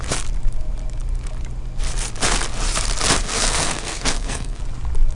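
Clothes rustling and crinkling as a hand rummages through them, in a run of short bursts that is busiest from about two to four and a half seconds in.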